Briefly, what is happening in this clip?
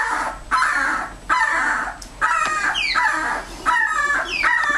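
A litter of young boxer puppies crying: a near-continuous run of short, high-pitched whining cries that slide up and down in pitch, several pups overlapping.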